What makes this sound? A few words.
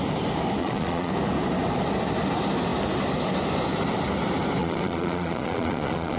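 waterfall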